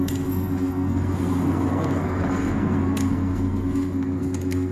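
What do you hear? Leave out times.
Steady hum of a Volvo 7900 Hybrid bus heard inside the cabin, several low tones held level.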